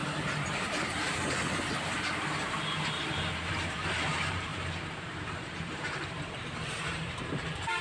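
Bus engine running steadily at highway speed, heard from inside the cabin, with a short horn toot near the end as it passes another bus.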